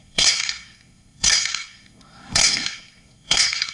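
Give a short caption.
Pistol shots fired at a range target, each with a short echo.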